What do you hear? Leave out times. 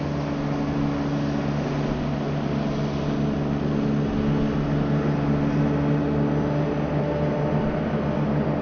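Armoured vehicles driving past.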